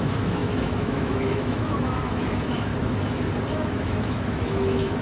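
Steady rushing of water circulating in an ice bath tub, with its pump running.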